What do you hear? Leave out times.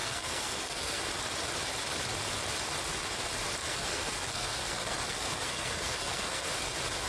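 Steady rain falling on wet pavement, heard from under an umbrella, an even wash of fine drops with no single sound standing out.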